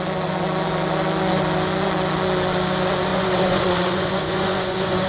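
Steady mechanical droning hum made of several held tones over a hiss, fading in at the start.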